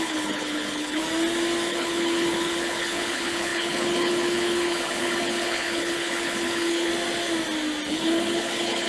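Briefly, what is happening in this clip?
Vorwerk Folletto vacuum cleaner running steadily while its narrow nozzle sucks dust off both sides of the motor-protection filter grid. The motor's pitch steps up and down a few times as the nozzle works over the filter.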